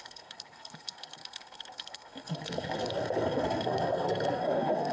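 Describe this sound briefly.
Scuba diver breathing through a regulator: a hiss on each inhale.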